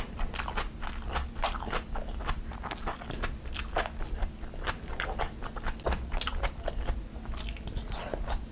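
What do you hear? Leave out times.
Close-miked chewing and biting of curried mutton eaten by hand: dense, irregular wet clicking and smacking mouth sounds.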